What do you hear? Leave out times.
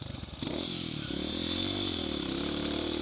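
Dirt bike engine pulling up a steep, rough, rocky hill climb, its revs rising and falling with the throttle.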